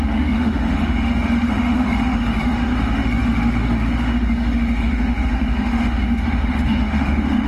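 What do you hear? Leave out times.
Super Stock race car's engine running steadily at low revs, heard from inside the cockpit, with no revving or changes in pitch.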